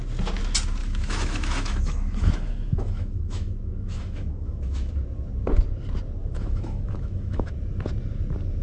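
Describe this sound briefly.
Footsteps on a concrete front walk, going up to a house's door and back, with scattered clicks and short rustles over a steady low hum.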